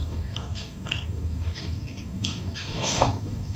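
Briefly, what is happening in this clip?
A person eating rice by hand from a steel plate: soft chewing and mouth sounds with scattered small clicks.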